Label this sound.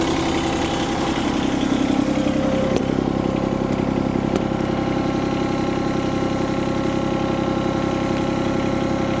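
diesel engine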